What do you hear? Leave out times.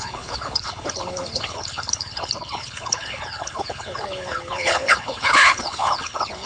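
Chickens clucking on and off in short calls.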